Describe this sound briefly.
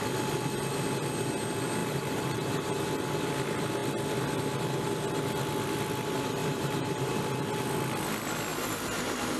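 Robinson R66 helicopter's Rolls-Royce RR300 turbine running at ground idle with the main rotor turning, a steady high whine.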